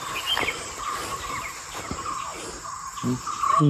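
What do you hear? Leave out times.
Forest animal calls.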